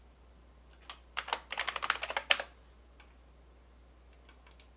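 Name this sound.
keyboard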